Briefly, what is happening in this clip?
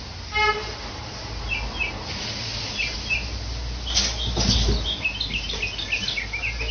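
Small birds chirping in quick runs of short, high notes.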